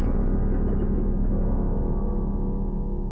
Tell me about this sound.
Soundscapes > Nature
Here are a few edits from a long recording (12 hour) of storm Bert November 2024 here in central Scotland. The sounds are both the wind swelling on the harp in addition to the rain hitting the strings of my DIY electric aeolian harp. THis is a selection of short edits that reflect the more interesting audio moments captured.